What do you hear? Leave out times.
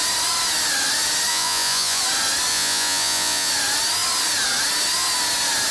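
Cinewhoop FPV drone's brushless motors and ducted propellers whining loudly, the pitch rising and falling as the throttle changes.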